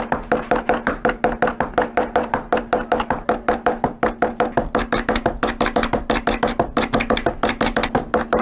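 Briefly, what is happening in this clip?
Hanko seal stamped rapidly onto paper on a desk.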